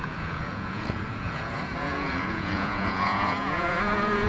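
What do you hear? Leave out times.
Motocross bike engine heard from on the bike, revving up and down as the throttle opens and closes and the gears change, with wind rumble on the microphone.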